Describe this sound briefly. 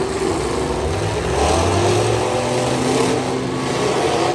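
Several demolition derby pickup trucks' engines running and revving hard over and over, their pitch rising and falling, over a constant noisy din.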